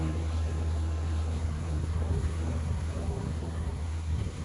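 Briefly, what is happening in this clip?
Motor yacht running at speed: a steady low rumble from its engines, with rushing water from the churning wake.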